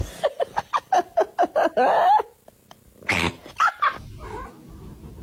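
A cat giving a quick run of short, laughter-like calls, about five a second, ending in a longer drawn-out call; a few more calls follow after a brief pause.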